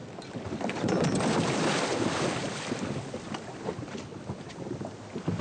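A diver in full deep-diving gear going over the side of an inflatable boat into the sea: a splash and rush of water about a second in, then water churning and bubbling beside the hull.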